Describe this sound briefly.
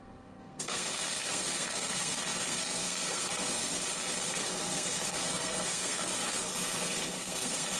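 Wire-feed welder running one continuous bead on a trike frame gusset.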